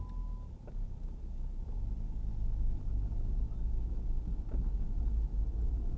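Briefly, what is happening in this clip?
Car running and rumbling over a rough dirt track, heard from inside the cabin.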